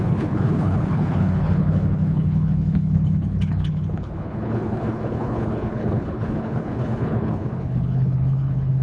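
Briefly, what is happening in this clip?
Off-road vehicle engines running at low speed with tyres rolling over a dirt track.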